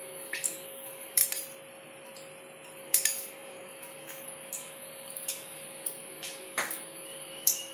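A metal spoon clinking lightly against a steel cup and the rim of an aluminium pressure cooker as oil is spooned in: about eight scattered clicks, with a louder knock about seven seconds in, over a faint steady hum.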